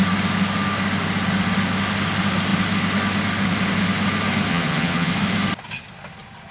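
A motor running steadily at idle, a constant drone that cuts off abruptly near the end, leaving only faint scattered clicks and rustles.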